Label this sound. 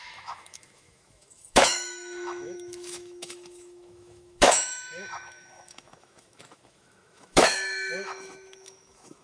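gunshot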